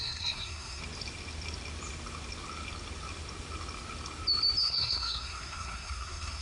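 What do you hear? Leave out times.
Creek water scooped with a metal cup and poured into a sock filter of sand, charcoal and gravel, trickling and dripping through into a stainless steel bottle.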